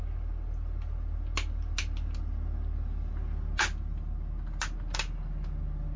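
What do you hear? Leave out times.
Scattered sharp metallic clicks from an AR-15 rifle being handled, about six spread through the stretch.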